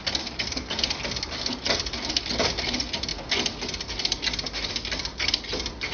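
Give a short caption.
Lever chain hoist ratcheting in a rapid string of clicks as its handle is pumped, drawing the chain tight on a car's crushed rear body to pull the damage out.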